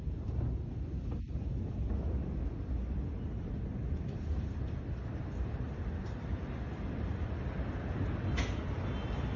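Steady low rumble in the aftermath of a massive explosion, with a couple of faint clicks near the end.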